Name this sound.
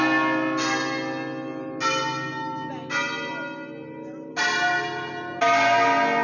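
church bells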